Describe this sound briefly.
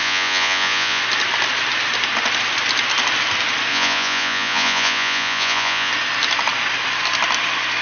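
HO-scale model double-stack container train rolling past, its wheels running and clicking along the track.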